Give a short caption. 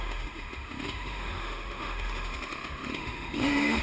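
Onboard sound of a GasGas 250 four-stroke enduro bike's single-cylinder engine, revved up and down in bursts while picking through a muddy, rutted climb.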